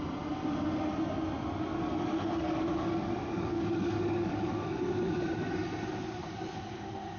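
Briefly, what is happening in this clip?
Millennium electric multiple-unit train (M22+M33) pulling away and accelerating: its traction motors give a whine of several tones rising steadily in pitch over the rumble of wheels on rail.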